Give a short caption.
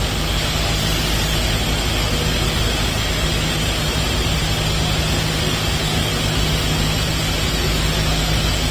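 Okuma MX-50HB CNC horizontal machining center running under power: a steady mechanical hum over an even rushing noise.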